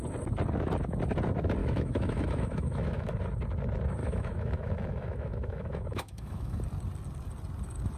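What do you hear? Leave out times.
Motorbike ride: the engine running with wind buffeting the microphone, a dense low rumble.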